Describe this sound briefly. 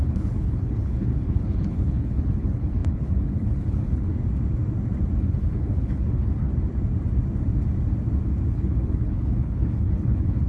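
Steady low cabin rumble inside an Airbus A340-300 on its landing approach, from its CFM56 engines and the air rushing past the fuselage.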